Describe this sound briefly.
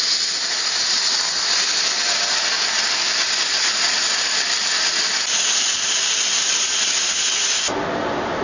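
Plasma torch on a portable CNC cutting machine cutting sheet metal, a loud steady hiss.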